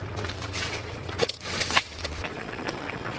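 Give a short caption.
Steady crackling hiss of a pot of pasta cooking, with a few sharp ticks.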